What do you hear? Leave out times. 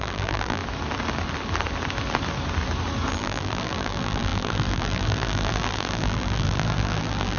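Heavy rain falling steadily, a dense patter of drops hitting surfaces, with a low rumble underneath.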